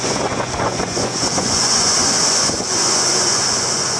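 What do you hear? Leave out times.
Motorboat under way: engine hum beneath wind rushing on the microphone and the hiss of water along the hull.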